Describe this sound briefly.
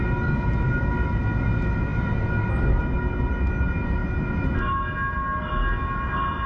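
Light-rail train standing at a station platform, its electrical equipment giving a steady whine of several pitches over a low rumble.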